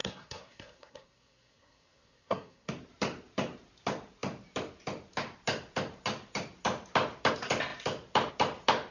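A hammer striking old brickwork set in lime mortar in rapid, even blows, about three or four a second, to knock the brick loose. Near the end there is a brief rattling clatter as broken brick pieces are pulled free.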